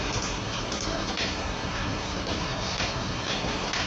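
About six faint, sharp clicks from a computer mouse and keyboard, spaced irregularly and sharpest about a second and a half and three seconds in, over a low steady hiss.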